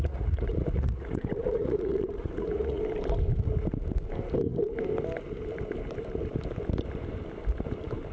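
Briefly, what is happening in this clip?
Muffled underwater sound from a camera submerged in the sea: a steady low rumble of moving water with irregular low pulses and some bubbling.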